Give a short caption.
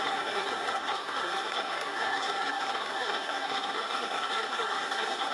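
Conventional milling machine's spindle running as an 18 mm four-flute HSS end mill is hand-fed down, plunge-cutting into ST 41 steel: a steady mechanical hum with several held tones.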